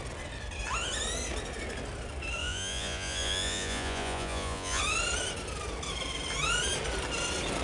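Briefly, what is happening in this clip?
Electric motor and gearbox of a Tamiya CW-01 Unimog radio-controlled truck whining.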